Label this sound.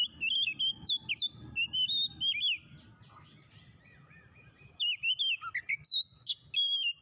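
magpie-robin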